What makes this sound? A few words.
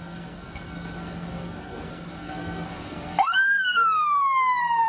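siren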